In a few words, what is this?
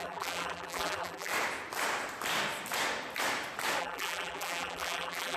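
applause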